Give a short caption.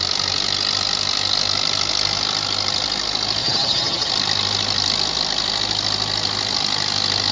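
Belarus 510 tractor's diesel engine running steadily under heavy load as it drives a grain thresher, with the thresher adding a steady high whirring hiss over the engine's low pulse.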